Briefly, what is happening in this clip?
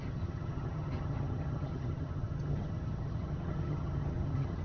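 Mercedes Actros truck's diesel engine and road noise running steadily as heard inside the cab.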